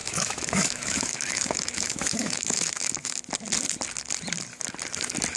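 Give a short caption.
Crackling, rustling handling noise from a hand-held phone microphone rubbing as it is carried on a walk.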